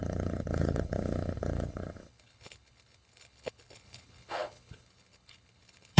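A cat purring, a steady rumble that stops about two seconds in. Then near quiet with one brief faint sound, and a sudden loud sound right at the end.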